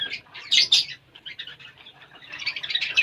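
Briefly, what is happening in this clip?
Budgerigars chattering and warbling in fast runs of chirps, with a few short pauses between bouts.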